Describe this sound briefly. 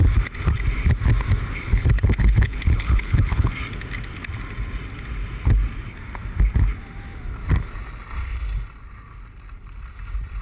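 Wind buffeting an action camera's microphone and skis scraping over packed snow during a fast downhill run.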